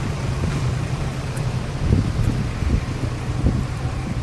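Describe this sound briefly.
Wind buffeting the microphone.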